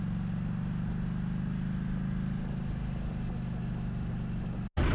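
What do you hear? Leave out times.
Motorcycle engine running steadily while riding, a low even hum.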